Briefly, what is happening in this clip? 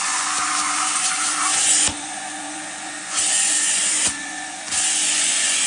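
Carpet-cleaning extractor's suction motor running with a steady whine as its clear upholstery hand tool works a fabric couch.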